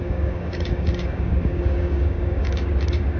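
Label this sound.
train horn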